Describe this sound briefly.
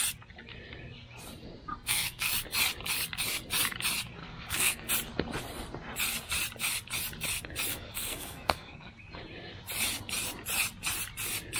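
Aerosol spray-paint can sprayed in many quick, short bursts, each a sharp hiss, in groups separated by brief pauses. The can is putting a coat of primer on a metal part.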